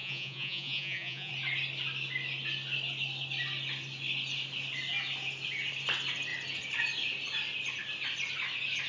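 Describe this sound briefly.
A flock of desi chicks peeping continuously, many high chirps overlapping, with now and then a louder single cheep.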